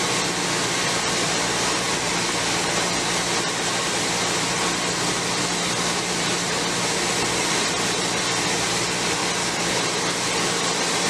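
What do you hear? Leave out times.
Cessna 172's piston engine and propeller droning steadily, heard from inside the cockpit in flight.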